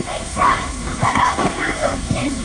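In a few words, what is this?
stepladder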